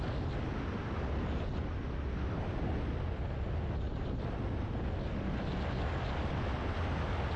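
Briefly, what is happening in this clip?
Dual-sport motorcycle riding steadily along a gravel road: an even engine drone mixed with wind rush on the microphone and tyre noise from the gravel.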